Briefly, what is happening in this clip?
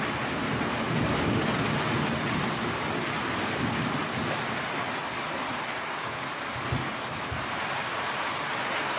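Heavy rain falling steadily, a dense even hiss.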